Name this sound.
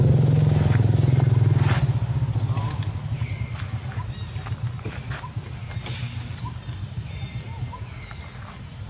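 engine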